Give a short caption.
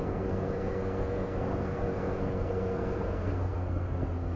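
Motorcycle engine running at a steady cruise, heard from the rider's seat over wind and road noise.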